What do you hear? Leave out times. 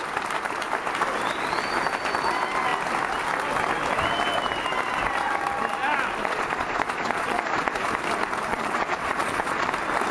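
Large audience applauding steadily, with a few voices calling out over the clapping.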